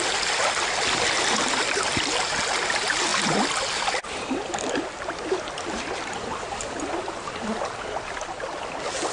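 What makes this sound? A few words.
river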